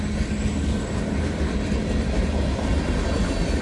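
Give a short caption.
Diesel freight train passing close by.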